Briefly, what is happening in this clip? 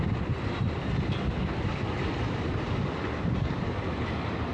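Ocean surf breaking on the shore: a steady, loud rush of waves with a low rumble underneath.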